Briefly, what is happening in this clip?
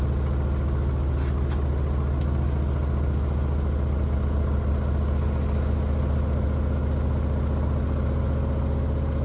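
LG DirectDrive front-loading washing machine running with a heavy carpet in the drum: a steady low hum, with a motor whine that slowly rises in pitch.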